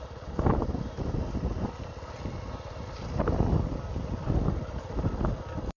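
Wind buffeting the microphone in an open field, a loud low rumble that rises and falls in gusts.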